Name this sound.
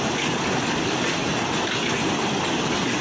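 water outflow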